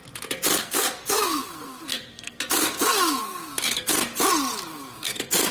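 Pneumatic impact wrench hammering lug nuts loose to take a wheel off, in a series of short trigger bursts, each followed by a falling whine as the air motor spins down.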